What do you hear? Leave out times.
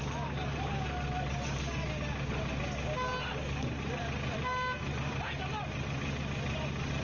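A vehicle engine running steadily under the voices of people shouting and talking.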